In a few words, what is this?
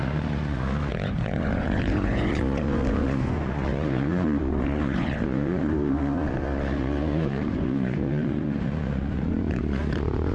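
dirt bike engine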